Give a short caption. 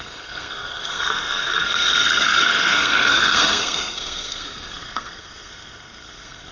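HPI Sprint 2 Drift RC car's electric motor whining, with its tyres sliding on asphalt.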